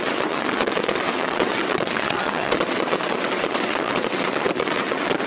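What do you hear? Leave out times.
Aerial fireworks going off in quick succession: a continuous run of rapid pops and crackles from bursting shells, with no pause.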